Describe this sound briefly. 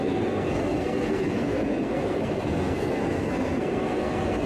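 Freight train of enclosed autorack cars rolling past, a steady rumble and clatter of steel wheels on rail.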